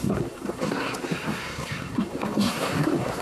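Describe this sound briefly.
Open-water ambience on a small fishing boat: water moving against the hull and wind, with a few short faint sounds on top.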